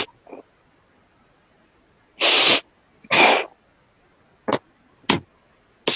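Three short breathy puffs close to the microphone, like breaths or sniffs, the loudest about two seconds in, followed by three brief clicks.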